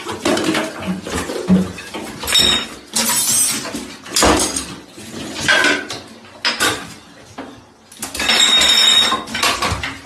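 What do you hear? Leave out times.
Toiletry bottles, a spray can and other small objects being knocked off a bathroom counter by cats and hitting the floor.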